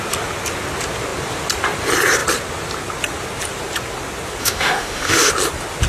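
A person eating soft, ripe dragon fruit: wet slurping bites at the flesh about every three seconds, with small sharp mouth clicks and smacks between. A low thump comes near the end.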